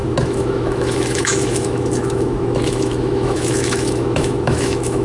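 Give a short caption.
Fingers crushing a boiled egg on a stainless-steel plate: scattered light, irregular clicks and taps of fingers against the steel. A steady low hum runs underneath.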